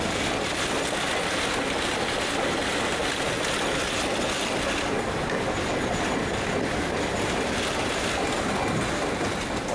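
Garabō cotton-spinning machine running: a dense, rapid rattling clatter from its rows of spinning cotton-filled cylinders, the 'gara-gara' sound that gives the machine its name. It starts suddenly and fades near the end as the machine stops.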